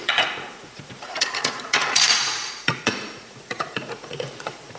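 Plastic LEGO Duplo bricks clicking and clacking as they are handled and set down on a tabletop, a scattering of separate sharp clicks with the loudest about two seconds in.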